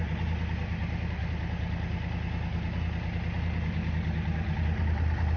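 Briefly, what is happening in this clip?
Yamaha YZF-R1 inline-four engine idling steadily.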